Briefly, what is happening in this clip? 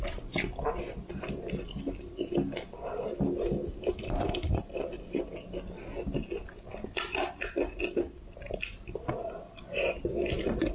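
Close-miked wet chewing and smacking of soft, jelly-like slices, a dense run of quick sticky mouth clicks.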